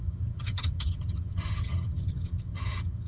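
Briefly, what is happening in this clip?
Small metal and plastic kit parts and hand tools being handled and set down on a work mat, giving scattered light clicks and taps at irregular intervals over a steady low hum.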